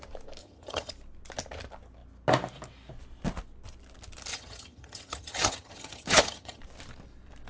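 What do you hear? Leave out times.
Plastic shrink-wrap and a foil trading-card pack being torn open and crinkled by hand, in a string of short, irregular rips and crackles with a few longer tears.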